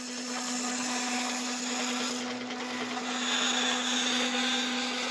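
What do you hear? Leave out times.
Small electric motor of a homemade PET filament puller running steadily, turning the 3D-printed gear and spool that wind up the filament.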